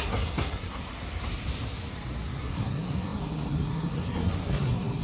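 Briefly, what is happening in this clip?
Hiroshima Electric Railway (Hiroden) tram rolling past on street track.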